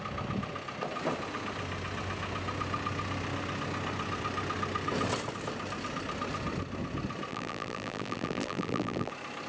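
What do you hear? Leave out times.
2013 Caterpillar 420F backhoe loader's diesel engine idling steadily, with a constant high whine over the engine note and a few sharp clicks.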